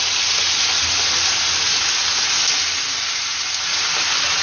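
Potato strips in hot oil in a frying pan sizzling steadily as water is poured in.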